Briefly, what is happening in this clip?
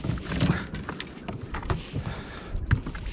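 Irregular light knocks and taps over a steady wash of wind and water on a small inflatable boat at sea, the sounds of the boat and fishing tackle being handled as a lure is dropped.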